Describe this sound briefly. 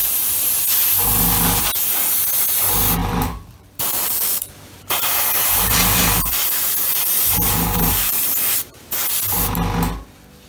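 Premier G35 gravity-feed airbrush spraying gloss black acrylic at about 16–17 PSI: a steady air-and-paint hiss in long bursts, cut off several times as the trigger is released.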